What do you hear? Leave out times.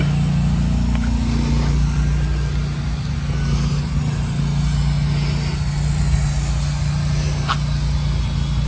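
A steady low mechanical hum, like an engine idling, with a few faint short clicks over it.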